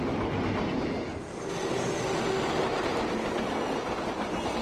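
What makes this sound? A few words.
train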